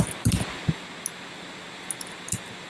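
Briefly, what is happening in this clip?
Typing on a computer keyboard.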